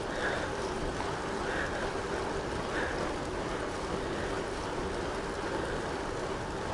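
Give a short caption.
Steady rolling and wind noise from a RadRover fat-tire electric bike riding along a paved trail, with wind buffeting the microphone and a faint steady hum underneath.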